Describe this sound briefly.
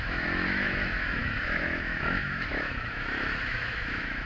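Enduro motorcycle engine running hard and revving up and down as the rider works the throttle along a muddy trail.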